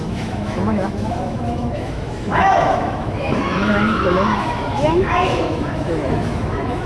Colegio Pinillos, Mompós, Bolívar, Colombia - Pinillos
Students finishing their day at the courtyard of Colegio Pinillos in Mompox
April 2022